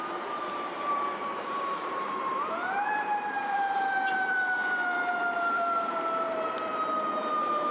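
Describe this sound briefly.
Federal Q2B mechanical siren on a fire engine, spun up repeatedly.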